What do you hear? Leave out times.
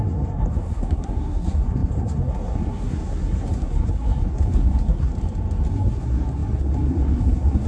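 Steady low rumble of a car's engine and tyres on the road, heard from inside the moving vehicle.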